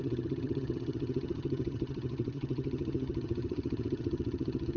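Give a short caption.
Dirt bike engine running at a fast, too-high idle, with a steady pulsing note.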